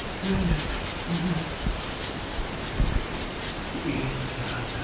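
Paintbrush stroking paint onto a painting board: faint, soft scratchy brushing repeated a few times a second.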